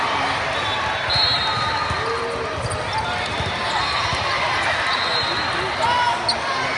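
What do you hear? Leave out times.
Hubbub of a large volleyball hall: many overlapping voices of players and spectators, volleyballs being hit and bouncing, and several short whistle blasts from referees on the courts around.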